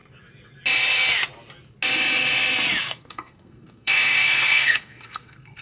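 Cordless power screwdriver run in three short bursts, each a steady motor whine that falls in pitch as the motor winds down, backing out the screws that hold the backplate on a turbocharger compressor housing.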